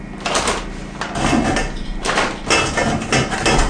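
Thin plastic bag crinkling and rustling in short, irregular bursts as pieces of dried cutlassfish are put into it for coating with starch powder. The bursts come more often in the second half.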